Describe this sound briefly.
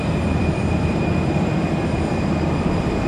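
Airbus A320 jet engines running at low taxi power: a steady rumble with a constant high whine.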